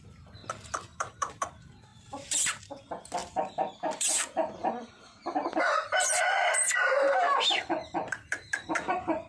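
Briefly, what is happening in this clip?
Chickens clucking in rapid runs of short calls.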